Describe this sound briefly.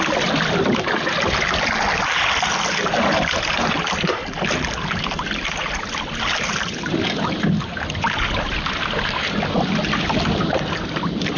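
Choppy sea slapping against the hull of a small outrigger boat, with wind buffeting the microphone and irregular knocks and splashes.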